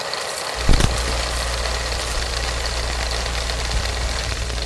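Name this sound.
static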